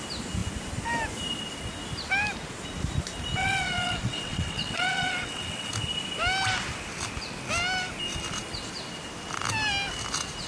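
Juvenile Australian magpie begging: a series of about a dozen short calls, each rising then falling in pitch, repeated every second or so.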